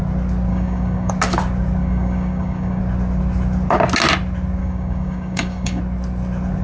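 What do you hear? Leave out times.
Hair tools handled close to the microphone.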